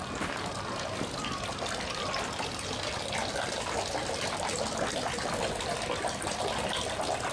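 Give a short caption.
Water running from a bamboo spout into the stone basin of a Shinto shrine's temizuya purification fountain: a steady splashing trickle that grows gradually louder.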